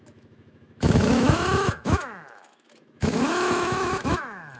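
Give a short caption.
Pneumatic impact wrench loosening truck wheel nuts.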